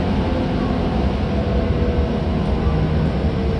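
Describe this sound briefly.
Seibu 6000 series electric train running, its Hitachi GTO VVVF inverter and traction motors whining over the rumble of the wheels. Several whining tones slowly fall in pitch as the train slows.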